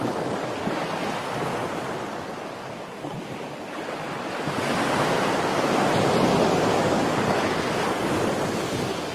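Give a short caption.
Recorded rain ambience.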